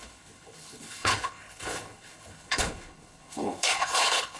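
Kitchen handling noises as a dish of pizza dough balls under cling film is fetched: two sharp knocks about a second and a half apart, then a short run of clatter and rustling near the end.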